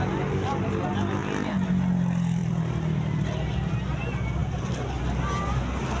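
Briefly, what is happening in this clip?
A truck engine running steadily.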